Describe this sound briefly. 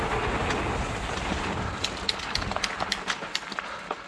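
Wind buffeting the microphone of a ride camera on a mountain bike moving along a trail, with tyre and trail rumble.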